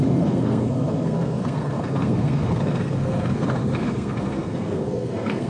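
Steam tank locomotive drawing loaded wagons along the rails: a steady low rumble with frequent clanks and knocks throughout.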